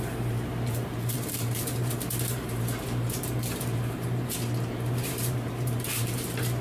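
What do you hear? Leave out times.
Scattered clicks, clinks and rustles of handling as a metal rotisserie spit and its forks are worked into a raw chuck roast lying on parchment paper and aluminium foil, over a steady low hum.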